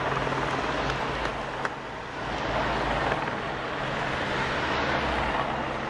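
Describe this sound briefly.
Race-convoy team cars and motorcycles driving past on the road, their engines and tyres swelling as each passes, over a steady low drone of helicopters overhead.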